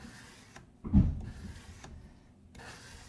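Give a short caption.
400-grit sandpaper on a hard rubber sanding block rubbed back and forth along a drawknife's steel bevel, a regular run of short hissing strokes with brief gaps between them.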